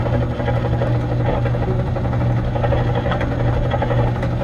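Drill press running with a steady motor hum while its bit cuts a hole through a small block of wood, with a rough cutting noise over the hum. The sound cuts off suddenly just before the end.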